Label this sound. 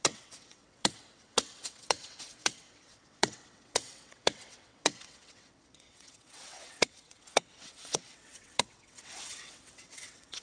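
wood chopping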